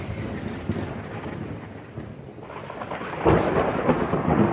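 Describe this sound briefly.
Rolling thunder: a loud rumble dying away.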